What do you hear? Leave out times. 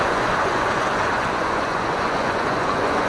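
Sea waves washing against a rocky shore: a steady rushing that swells gently now and then.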